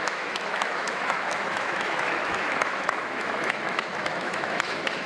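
Crowd applauding steadily, with single sharp claps standing out here and there.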